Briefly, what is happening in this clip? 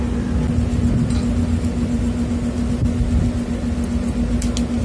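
Steady low room hum.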